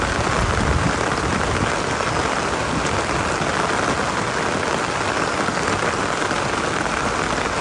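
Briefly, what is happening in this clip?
Rain falling steadily, a dense patter of drops on surfaces.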